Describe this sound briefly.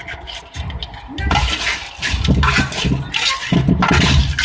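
Shallow water splashing in a plastic tub as a hand stirs through a mass of small crabs, with many sharp clicks and scratches of shells and legs against the plastic.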